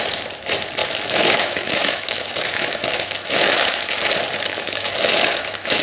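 Clear plastic packaging bag crinkling as hands squeeze a foam squishy toy through it, in uneven swells of rustling, loudest about one and a half seconds in and again past three and a half seconds.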